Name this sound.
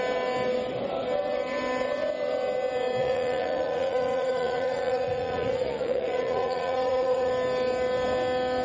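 drone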